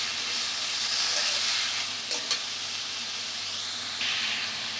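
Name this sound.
frying potatoes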